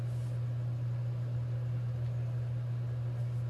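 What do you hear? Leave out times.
A steady low hum that holds the same pitch and level throughout, with faint scattered clicks above it.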